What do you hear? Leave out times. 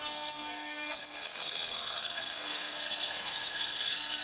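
A 4-axis CNC router's spindle is running with a steady whine while its bit cuts and rasps into a gourd turned on the rotary axis. Several steady tones come and go as the machine moves.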